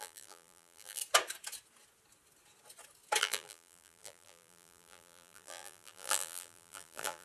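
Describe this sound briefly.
Flathead screwdriver prying and scraping at the tabs of a rusted pressed-steel Tonka toy truck cab, making scattered metal clicks and short scrapes.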